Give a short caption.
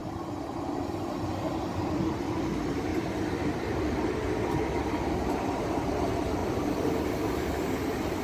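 GWR Class 150 Sprinter diesel multiple unit pulling into the platform, its diesel engines humming louder as it nears.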